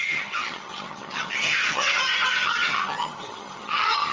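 A baby laughing and squealing in several high-pitched bursts.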